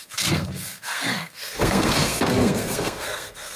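Old wooden door being unlatched and pulled open: a few heavy knocks and scrapes with a short creak.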